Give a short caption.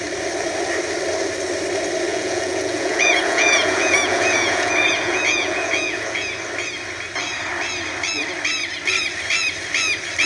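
Southern lapwings (quero-quero) calling.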